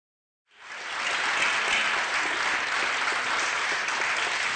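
Audience applauding in a theatre: the clapping fades in from silence just under a second in, then goes on steadily.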